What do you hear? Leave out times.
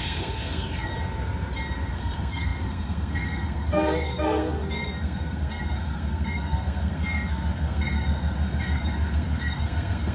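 Amtrak GE P42DC diesel locomotive approaching slowly, its engine rumble growing louder as it nears.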